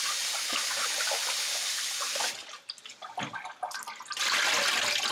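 Kitchen tap water running into a stainless steel bowl of chicken pieces during the final rinse; the flow stops about two and a half seconds in. Near the end the bowl is tipped over the sink and the rinse water pours and splashes out, followed by drips.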